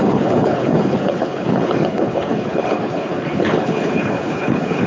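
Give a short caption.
Skateboard wheels rolling on smooth concrete during a long nose wheelie, with the board riding on its front wheels: a steady rolling rumble with occasional small clicks.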